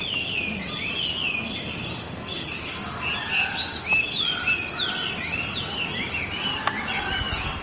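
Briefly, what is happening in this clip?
Many small birds chirping, short quick calls overlapping throughout, over steady low background noise.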